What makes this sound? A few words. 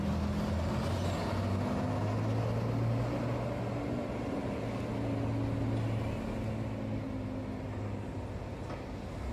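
bus engine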